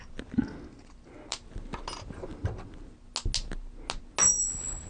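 Bimetallic jumping disc: a few light clicks as it is handled, then about four seconds in a sharp snap and a bright metallic ring as the small disc pops and lands on the table, with a second ringing clink near the end.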